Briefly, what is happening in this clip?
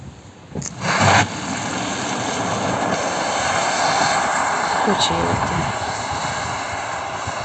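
Tesla Model Y Performance driving on a wet road.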